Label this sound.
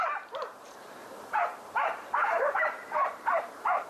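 dog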